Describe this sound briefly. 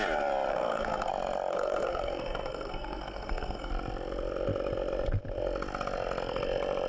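Husqvarna two-stroke chainsaw cutting into a thick tree trunk.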